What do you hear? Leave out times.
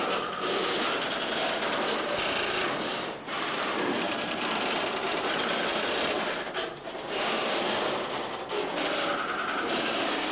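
Tesla P51 crossbar telephone exchange at work: a dense, continuous clatter of many relays and crossbar switches clicking and rattling, easing off briefly a few times.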